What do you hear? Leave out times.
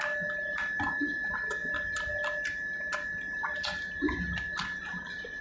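Close-up eating sounds of a man eating fish curry with his hands.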